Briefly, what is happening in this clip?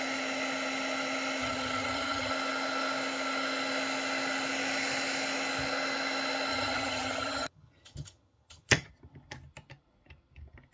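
Handheld hot-air heat gun blowing steadily.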